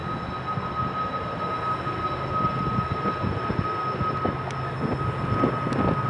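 Heavy Union Pacific freight train with diesel locomotives working hard at crawling speed up a steep grade. The engines make a low, steady rumble, with scattered knocks and a steady high whine over it.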